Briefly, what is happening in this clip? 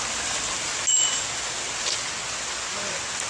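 Steady hiss of light rain falling on the canal and the towpath vegetation, with scattered small drip ticks.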